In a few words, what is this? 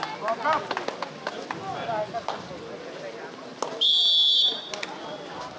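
whistle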